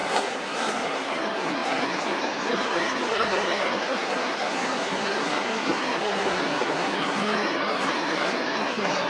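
Rushing water of a rocky stream, a steady even hiss.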